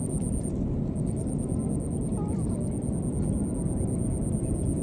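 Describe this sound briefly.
Outdoor ambience: a steady high-pitched insect drone that stops and starts again several times, over a steady low rumble, with a few brief faint chirping calls.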